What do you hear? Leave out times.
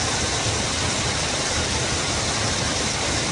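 Mountain stream rushing steadily: an even hiss of water that does not change.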